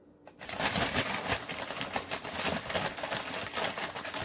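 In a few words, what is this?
paper bag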